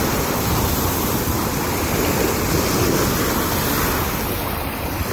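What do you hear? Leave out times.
Small Black Sea waves breaking and washing up a pebble beach.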